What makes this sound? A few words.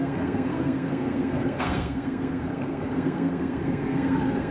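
metro train doors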